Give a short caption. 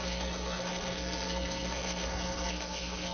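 Steady electrical mains hum in the recording's audio chain: a low drone with evenly spaced higher tones buzzing over it and a constant hiss, unchanging in level.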